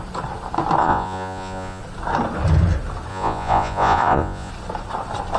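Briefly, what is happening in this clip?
Handling noise from a long cardboard blowgun box and its parts: cardboard sliding and scraping on a table, rustling, and light knocks and clicks.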